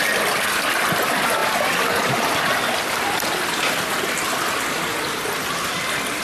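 Steady running water from a pond's water feature, with a single light click about three and a half seconds in.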